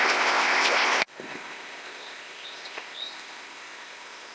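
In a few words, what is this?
creek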